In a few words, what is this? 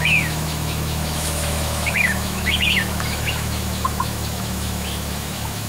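bulbul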